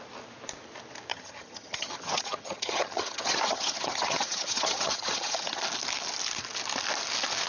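Plastic shrink wrap crinkling and tearing as it is pulled off a sealed trading-card box, with scattered clicks at first and denser, louder crackling from about two seconds in.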